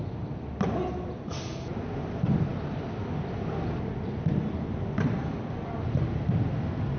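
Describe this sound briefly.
Footballs being kicked on a grass pitch during a training drill.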